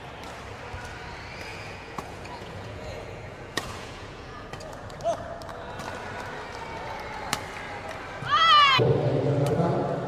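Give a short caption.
Badminton singles rally in an indoor sports hall: sharp racket strikes on the shuttlecock and players' footwork on the court, over a steady murmur of hall noise and distant voices.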